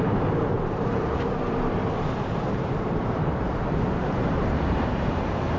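Steady road traffic noise, an even rumble with no distinct events standing out.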